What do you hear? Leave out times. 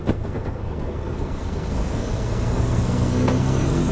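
Caterpillar 6NZ inline-six diesel with a straight pipe and a stage 1 turbo, heard from inside the semi truck's cab as it pulls through the gears.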